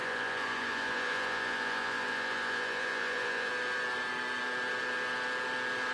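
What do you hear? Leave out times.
Electric motor and pusher propeller of an EasyStar RC plane running steadily in flight, picked up by the onboard microphone: an even buzzing whine over a steady hiss.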